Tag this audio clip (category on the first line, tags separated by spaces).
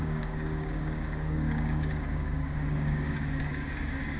Soundscapes > Nature
nature alice-holt-forest natural-soundscape sound-installation data-to-sound soundscape raspberry-pi